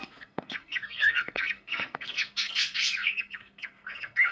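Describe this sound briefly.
Cockatiels chattering and squawking in a rapid, unbroken stream of shrill chirps, with a few soft knocks mixed in.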